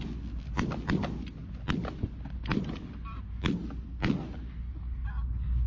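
Seven shotgun shots fired by several hunters in quick, irregular succession over about four seconds.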